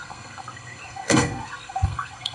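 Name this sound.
spoon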